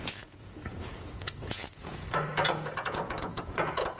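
Hand ratchet wrench clicking in irregular short runs as a lock nut is run down and snugged tight on a carriage bolt, the clicks coming thicker in the second half.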